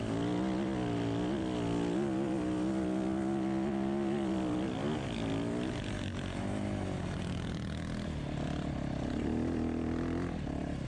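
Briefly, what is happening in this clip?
Dirt bike engine being ridden hard, its pitch rising and falling over and over as the throttle is worked.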